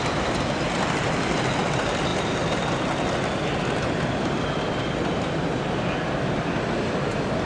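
O gauge model train coaches rolling along the track: a steady rumble mixed with the even background noise of a large exhibition hall.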